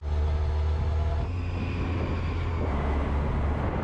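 Yamaha Fazer 800 motorcycle under way at a steady speed: the inline-four engine runs evenly beneath a continuous low wind and road rumble on the bike-mounted camera's microphone.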